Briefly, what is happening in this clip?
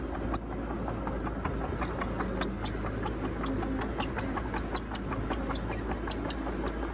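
Engine of heavy earthmoving equipment running steadily, with a continuous patter of small clicks and rattles.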